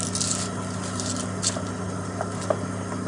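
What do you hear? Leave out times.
Soft kitchen handling sounds as ingredients go into a clay pot.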